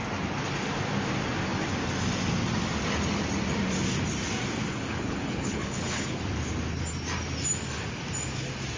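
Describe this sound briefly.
Diesel container trucks passing on a busy road, their engines running, with general traffic and motorcycles around them.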